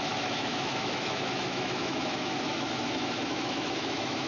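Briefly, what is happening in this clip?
A race boat's engine running steadily in the pits.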